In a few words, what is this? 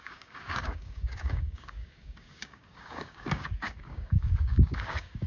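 footsteps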